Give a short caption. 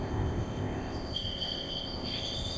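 Small songbirds chirping over a faint outdoor hiss.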